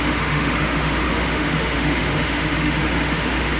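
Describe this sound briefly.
Steady machine hum and hiss that does not change, with a few light clicks.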